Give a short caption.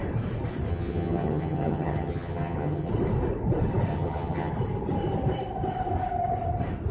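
Kawasaki R160B subway train with Siemens propulsion pulling into a station.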